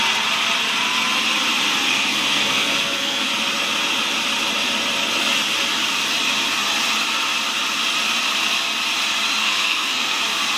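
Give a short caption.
Sawmill saw running steadily as it rips lengthwise through a cempaka log, a continuous high-pitched cutting noise with no breaks. Cempaka is a fairly soft wood.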